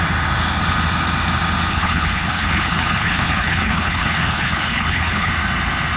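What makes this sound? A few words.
combine harvester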